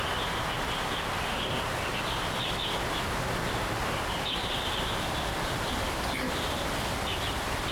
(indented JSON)
{
  "title": "Jinhu Township, Kinmen County - Birds singing",
  "date": "2014-11-03 07:10:00",
  "description": "Stream flow sound, Birds singing, wind\nZoom H2n MS+XY",
  "latitude": "24.46",
  "longitude": "118.30",
  "altitude": "7",
  "timezone": "Asia/Taipei"
}